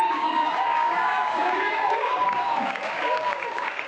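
A woman's voice wailing one long, high held note into a microphone, gliding up at the start and fading near the end: a comic imitation of a mother weeping. Audience applause and crowd noise run underneath.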